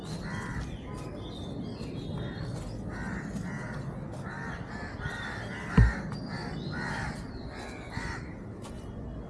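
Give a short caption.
Birds calling.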